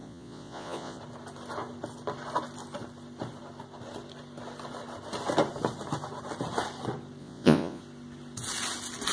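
Tissue paper rustling and crinkling as it is smoothed by hand and glued onto a cardboard cereal box with a glue stick, with small scattered clicks and one sharp tap about three-quarters of the way in. Near the end a louder crinkling lasts about two seconds as a fresh sheet of tissue paper is handled.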